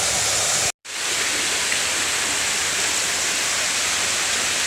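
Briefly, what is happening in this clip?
Fountain jets spraying and splashing into a pool: a steady rush of falling water.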